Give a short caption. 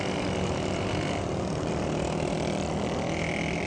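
Motorcycle engine running under way, with wind rushing over the microphone.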